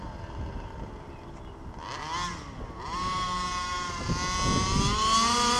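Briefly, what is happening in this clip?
SCZ 29cc reed-valve two-stroke engine of a gas-powered HPI Baja RC car, revving up and down again and again as it is driven.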